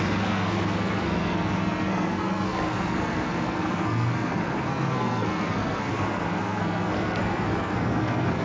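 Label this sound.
engine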